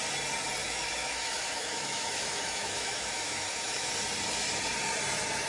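Gas plumbing torch burning with a steady hiss and a faint steady tone underneath, its flame heating a fitting on a brass water riser for sweat-soldering.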